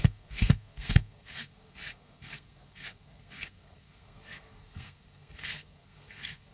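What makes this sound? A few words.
paintbrush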